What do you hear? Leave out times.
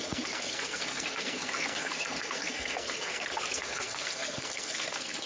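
Water trickling and running down rock beneath the ice of a frozen waterfall, heard close up through a hole chopped in the ice.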